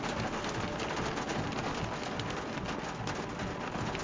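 Heavy rain falling: a dense, steady hiss of drops with many sharp ticks of nearby drops striking close to the microphone.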